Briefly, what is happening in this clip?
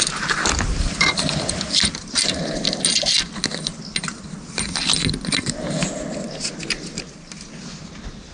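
Small hard objects clicking and rattling against each other as they are handled, in quick irregular clusters.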